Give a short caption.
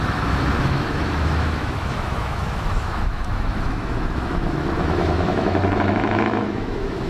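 Scania 164 580 V8 truck engine on open pipes, pulling away and passing under heavy throttle. The revs rise and fall several times as it works up through the gears, with a few sudden drops in level.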